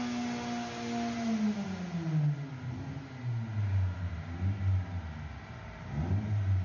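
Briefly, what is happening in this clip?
Toyota Corolla AE111's four-cylinder engine on a chassis dyno power run.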